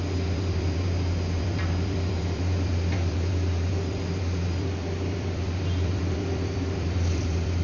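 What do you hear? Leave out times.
An engine running steadily at an unchanging pitch, with a few sharp clicks or knocks.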